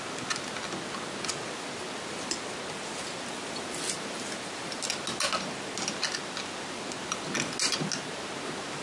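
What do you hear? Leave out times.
A steel feeler gauge clicking and scraping against the rocker arm and valve adjuster of a bare Minarelli 125cc cylinder head while the valve clearance is checked: scattered light clicks in a few small clusters.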